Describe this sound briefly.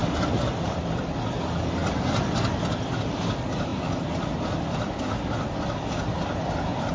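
ALCO diesel locomotive engine chugging steadily with a fast, even beat while the train runs along the track, heard close up from the locomotive.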